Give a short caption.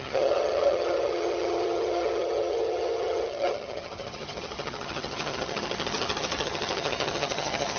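Narrow-gauge steam locomotive hauling a train of clay wagons on the brickworks railway, running steadily and growing louder as it approaches.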